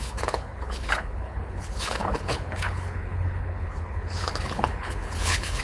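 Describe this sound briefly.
Pages of a comic-book graphic novel being turned one after another.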